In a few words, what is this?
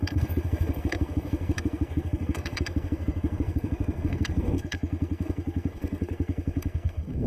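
motorcycle engine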